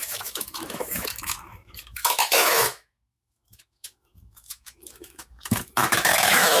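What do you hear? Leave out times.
Packing tape pulled off a handheld tape dispenser and pressed onto a cardboard box: a few short pulls.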